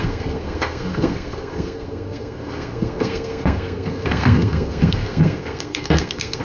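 Soft handling noises from someone searching for and picking up a pen: scattered light knocks and rustles, then a quick run of sharp clicks near the end, over a faint steady hum.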